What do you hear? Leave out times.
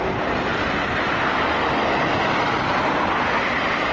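Road traffic: cars and a minibus driving past, their tyre and engine noise swelling and fading.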